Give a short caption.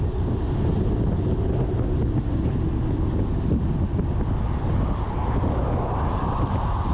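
Wind buffeting the microphone as a cyclist rides fast on a road bike: a loud, steady, low rumbling rush.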